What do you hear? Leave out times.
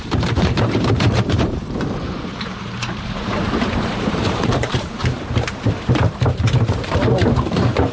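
A freshly landed tuna beating its tail in a rapid, drumming flurry against the boat's fish box and deck.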